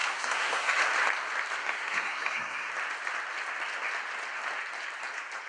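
Audience applauding, loudest about a second in, then slowly dying away near the end.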